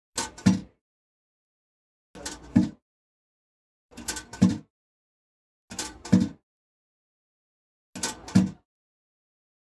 Sound effects > Objects / House appliances
A toilet flush. Lever only. Recorded at Lowe's.